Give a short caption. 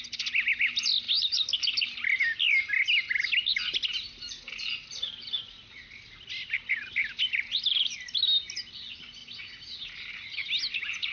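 Birdsong: a dense chorus of many birds chirping and twittering at once.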